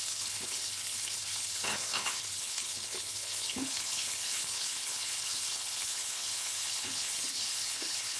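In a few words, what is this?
frying onions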